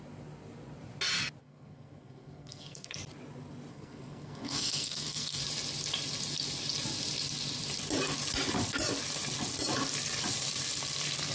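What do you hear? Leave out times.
Sliced onions, garlic and whole spices frying in hot oil in an aluminium pressure cooker, with a steady sizzle and a steel ladle stirring and knocking against the pan.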